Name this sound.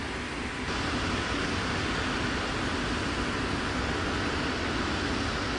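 aircraft engine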